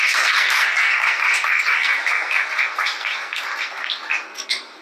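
Audience applauding at the end of a talk, many hands clapping at once, thinning out and dying away near the end.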